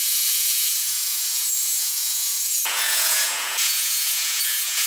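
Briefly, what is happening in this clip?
Table saw running and cutting a thin wooden board.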